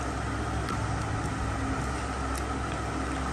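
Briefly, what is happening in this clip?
Hands kneading spice marinade into raw chicken drumsticks in a steel bowl: scattered light clicks and taps.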